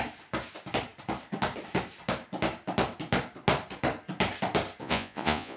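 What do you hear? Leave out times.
A football bounced on a hard floor by hand, basketball-style dribbling, in a steady unbroken rhythm of sharp bounces. There is a small room's echo on each bounce.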